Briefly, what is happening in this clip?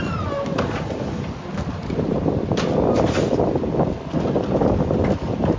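Rear-loader garbage truck's hydraulic cart tippers lifting and dumping trash carts into the hopper over the running engine.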